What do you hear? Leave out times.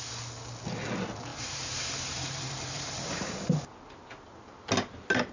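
Hand spray bottle misting apple juice onto smoking ribs in two long hissing sprays.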